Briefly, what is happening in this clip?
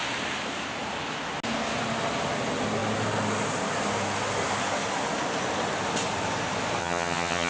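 Wet-road city traffic: tyres hissing on rain-soaked pavement as buses and cars pass.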